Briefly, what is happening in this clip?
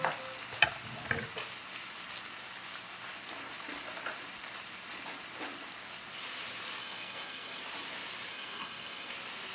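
Potato and sausage breakfast hash sizzling steadily in a frying pan.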